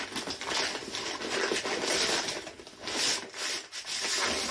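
Packaging rustling and rubbing in irregular surges as a wrapped shotgun barrel is unwrapped and pulled from its box.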